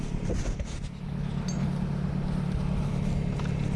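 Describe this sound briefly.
Gas chainsaw running steadily under load, cutting through a felled hardwood log.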